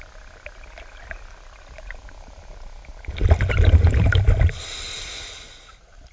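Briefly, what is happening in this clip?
Underwater ambience from a diving camera.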